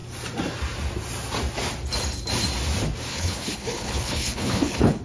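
Long cardboard shipping box being handled and opened, its cardboard flaps and sides rubbing and scraping, with a thump about four and a half seconds in.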